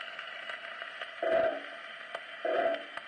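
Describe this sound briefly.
Playback of a 1910 Homocord shellac 78 rpm record on a gramophone.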